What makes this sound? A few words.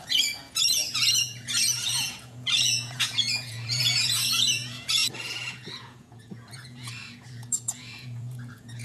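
lorikeet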